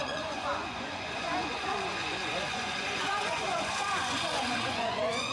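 Chatter of children's voices over steady traffic noise. Near the end an emergency-vehicle siren starts up, rising in pitch.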